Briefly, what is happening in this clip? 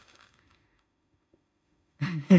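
Puppy chewing and tugging a plush toy.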